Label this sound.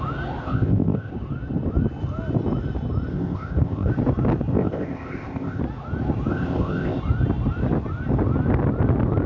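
siren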